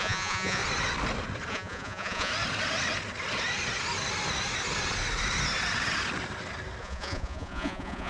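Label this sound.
RC truck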